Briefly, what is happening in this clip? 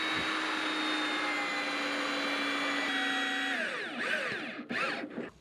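Corded electric drill boring into timber boards.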